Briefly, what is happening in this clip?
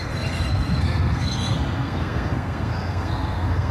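Steady road-traffic noise.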